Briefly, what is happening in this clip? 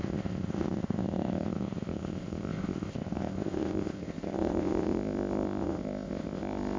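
Dirt bike engine under way, its pitch rising and falling over and over as the throttle is worked and gears change.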